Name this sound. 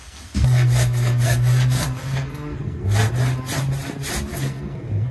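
blowtorch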